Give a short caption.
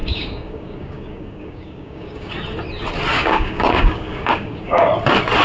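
Paper towel being pulled and handled.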